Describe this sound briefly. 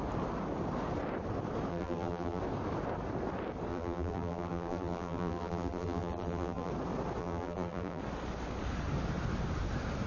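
Wind buffeting the microphone: a loud, steady, rumbling rush that swells and eases.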